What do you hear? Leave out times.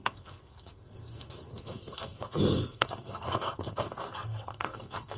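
A stone muller is being scraped back and forth over a ridged stone grinding slab (sil-batta), grinding green chillies, coriander and garlic leaves into a fine wet chutney paste. The grinding is a continuous gritty rasp, broken now and then by sharp knocks of stone on stone.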